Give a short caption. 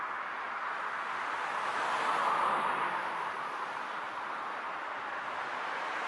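Passing road traffic.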